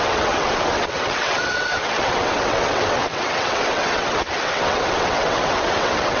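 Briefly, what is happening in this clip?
Steady, loud hiss of FM receiver noise from the Icom ID-5100 transceiver's speaker on the AO-27 satellite downlink, with no station heard.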